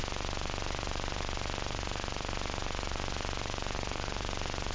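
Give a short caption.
Steady hiss and static of an old film soundtrack.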